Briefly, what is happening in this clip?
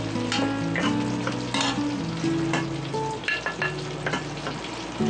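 Cracker-crusted fish fillets frying in butter in a pan, sizzling steadily, with repeated clinks and scrapes of a wooden spoon against the pan and ceramic plates as green beans are served.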